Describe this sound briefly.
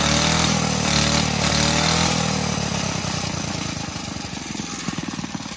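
Rebuilt 1947 Clinton single-cylinder small engine running, its speed rising and falling as its carburetor is adjusted by hand.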